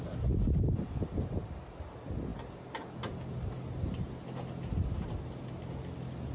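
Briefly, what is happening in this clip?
Hands working on the opened outdoor unit of an air conditioner.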